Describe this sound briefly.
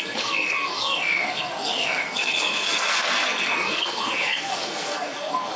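A string of short, high chirping animal calls, each sliding down in pitch.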